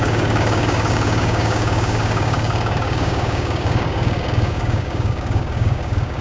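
Tractor's diesel engine running at low speed while it pulls a mulching-film laying machine along a bed. Its steady hum turns more uneven and pulsing over the last few seconds.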